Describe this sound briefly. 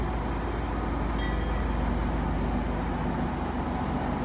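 Tri-Rail diesel-electric locomotive pulling its train out of the station, its diesel engine running steadily and growing louder as it comes close.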